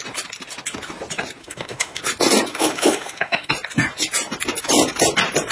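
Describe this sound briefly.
Noodles slurped from a bowl in many irregular bursts, with chewing and the crinkle of plastic snack wrappers.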